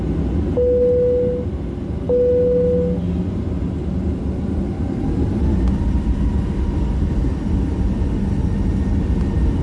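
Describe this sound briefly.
Cabin noise of a Boeing 737-800 taxiing: a steady low rumble from its CFM56-7B engines at taxi power and the wheels rolling on the taxiway.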